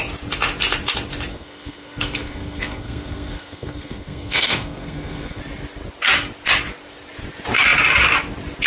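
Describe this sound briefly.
Irregular light taps and clicks of a plastic Play-Doh mould and fingers on a wooden tabletop while modelling dough.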